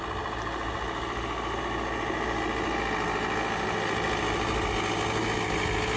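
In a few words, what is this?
van engine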